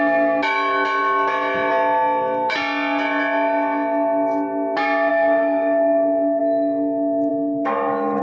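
Large church bells struck close by in the belfry, each stroke ringing on in a long, many-toned hum that overlaps the next. The strokes come about every two to three seconds and get slower as the ringing winds down.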